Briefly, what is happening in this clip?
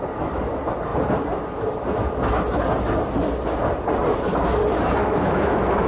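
Electric commuter train on the JR Kisei Line heard from inside a passenger car while running.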